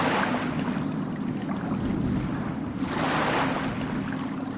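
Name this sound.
waves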